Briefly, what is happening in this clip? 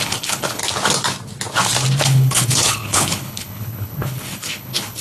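A tyre lever prying a minivelo bicycle's tight front tyre off its rim: irregular scraping, rubbing and clicking of the rubber tyre against the wheel rim and lever.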